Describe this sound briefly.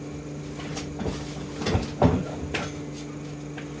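Scattered light knocks and clicks of household objects being handled, over a steady low hum.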